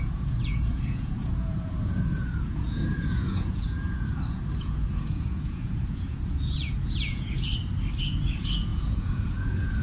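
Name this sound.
bird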